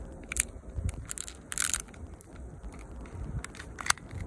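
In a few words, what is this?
airsoft pistol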